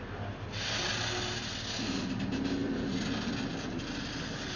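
Freight car rolling slowly past on the rails during yard switching. Its steel wheels make a harsh grinding, hissing scrape on the track that starts abruptly about half a second in, over a low steady hum. A wavering lower groan joins from about one and a half seconds in.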